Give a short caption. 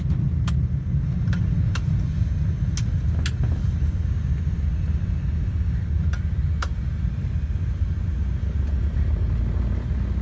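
Inside the cabin of a Britten-Norman BN-2B Islander: the twin piston engines drone steadily on short final.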